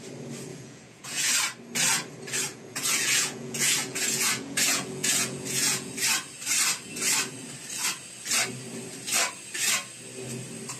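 A small hand trowel scraping back and forth over fresh cement mortar on a wall, smoothing it. It makes a rasping stroke about twice a second, starting about half a second in and stopping shortly before the end.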